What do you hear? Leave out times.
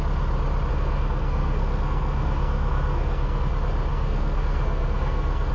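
Piston engine of a two-seat light aircraft idling steadily with the propeller turning, a constant low drone with a fast even pulse and no change in speed.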